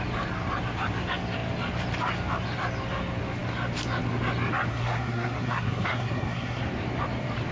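Dogs panting as puppies sniff at one another, over a steady low hum, with scattered faint ticks.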